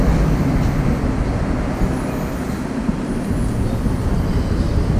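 Steady low rumble of road vehicle noise, without distinct events.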